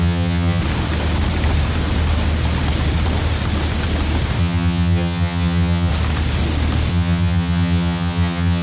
Thunderstorm, Antwerpen
Thunderstorm in the harbour of Antwerp, Belgium. Zoom H2.
Antwerp, Belgium, 10 July 2010